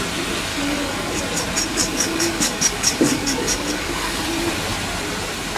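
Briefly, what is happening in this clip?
Nettle leaves cooking in a metal pot over an open wood fire, with a steady low hiss.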